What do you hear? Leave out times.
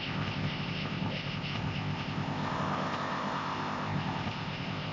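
Suzuki SV650 V-twin engine running under load, heard from on board.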